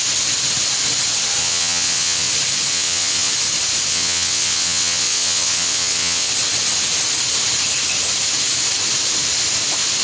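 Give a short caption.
Steady high-pitched hiss of an insect chorus in the surrounding vegetation, unbroken and at an even level.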